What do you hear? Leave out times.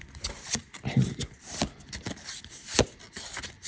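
Pokémon trading cards from a freshly opened booster pack handled in the hand, the stack squared up and cards slid against one another. It gives a series of short, soft slaps and rustles.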